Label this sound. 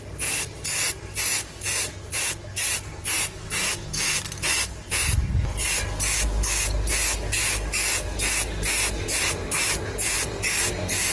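spray can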